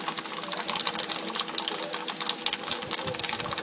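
Water boiling in the pot of a copper alembic still on a gas burner: dense, irregular crackling and ticking over a faint steady hum.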